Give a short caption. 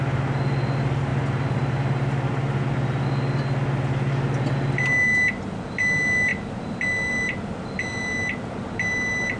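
Hamilton Beach microwave oven running with a steady hum.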